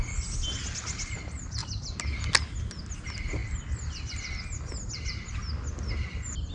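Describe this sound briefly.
Songbirds singing, many quick high chirped and trilled phrases overlapping and repeating throughout.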